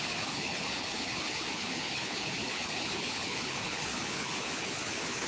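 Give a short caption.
River in flood, its muddy water rushing over a weir and churning in the rapids below.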